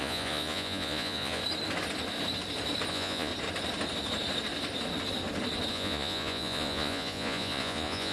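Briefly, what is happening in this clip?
Tesmec 1475 rock saw trencher cutting rock: a steady, loud mechanical grinding and clatter of the saw cutting through stone and the machine running, with a constant high-pitched metallic squeal over it.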